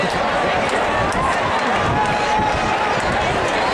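Stadium crowd din, many spectators talking at once at a steady level, with voices near the microphone standing out now and then.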